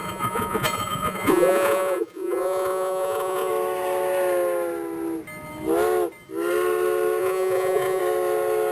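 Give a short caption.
Multi-note train whistle blowing four blasts: short, long, short, long. Each blast is a chord of several notes that bends in pitch as it starts and stops.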